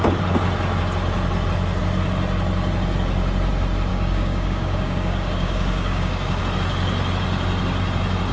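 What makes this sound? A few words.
diesel engine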